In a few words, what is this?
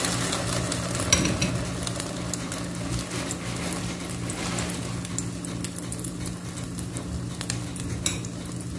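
frying pan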